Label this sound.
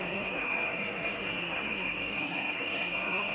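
jet engine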